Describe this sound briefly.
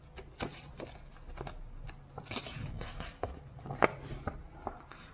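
Paper rustling with light taps and clicks as printed cards and a folded quick-start leaflet are handled and opened out.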